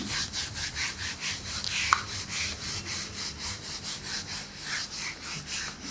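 A handheld whiteboard duster rubbed back and forth over a whiteboard, erasing marker writing in quick, even strokes.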